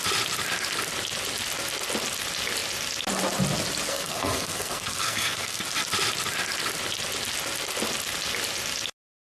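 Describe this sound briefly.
Masala-coated fish pieces shallow-frying in hot oil on a flat iron griddle.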